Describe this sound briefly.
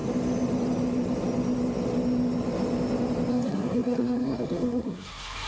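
Truck driving at a steady speed, a loud, steady droning hum.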